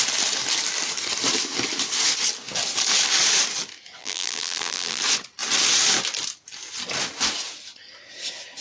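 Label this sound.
plastic bag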